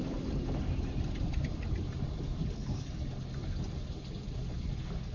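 A steady low rumble with a few faint ticks, but no clear event.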